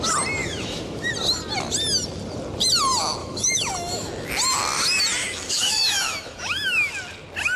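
Many short, high animal calls in quick succession, each rising and then falling in pitch, some overlapping.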